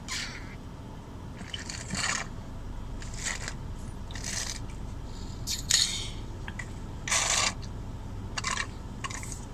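Slurping the last of a juice box of apple juice through a straw: short, irregular sucking slurps about once a second as air is drawn in with the last drops.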